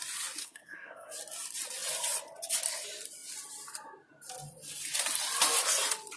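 Thin paper of handmade kites rustling in irregular bursts as the kites are handled and held up.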